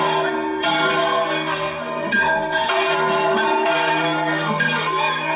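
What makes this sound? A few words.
church bell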